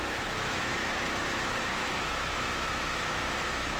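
Honda CRF150F single-cylinder four-stroke engine running loud, fast and steady, heard close at the open carburetor intake. The throttle slide is closed, so this is the runaway high idle that the owner ties to the carburetor flooding.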